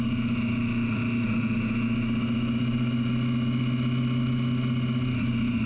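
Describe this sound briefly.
2012 Triumph Daytona 675R's 675 cc inline three-cylinder engine heard onboard at speed.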